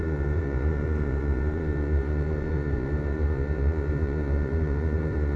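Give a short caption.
Steady cabin drone of an Airbus A320-232 with IAE V2500 engines, heard from a forward window seat: a low rumble with several steady humming tones over it.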